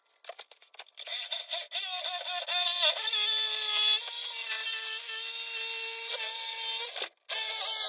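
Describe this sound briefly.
Handheld circular saw cutting hatch openings in 3/4-inch pressure-treated plywood, run in several short bursts with stops between.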